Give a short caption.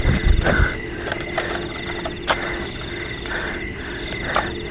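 Crickets chirping in a fast, even pulse, with other night insects calling steadily.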